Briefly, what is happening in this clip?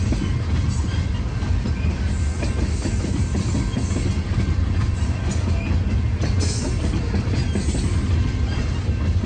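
Loaded coal hopper cars of a freight train rolling past, a steady low rumble of wheels on rail.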